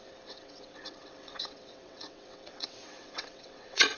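Person chewing a mouthful of rice and chicken, with small faint mouth clicks. About four seconds in comes a louder clatter of a fork against a plate.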